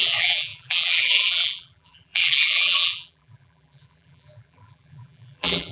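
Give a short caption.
Metal spatula scraping around an iron wok in short strokes, spreading the cooking oil as the wok heats. A steady low hum runs beneath.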